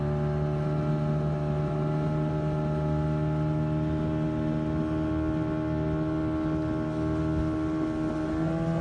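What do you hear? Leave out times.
Tow speedboat's engine running under way, pulling a banana boat.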